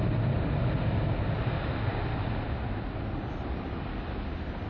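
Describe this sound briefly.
Boeing 777's twin GE90 turbofans spooling up to takeoff thrust.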